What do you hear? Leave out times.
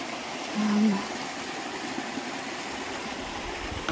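Steady rush of a small waterfall and creek, with scattered sharp crunches and ticks of footsteps on dry leaves, dirt and loose stones going down a steep trail.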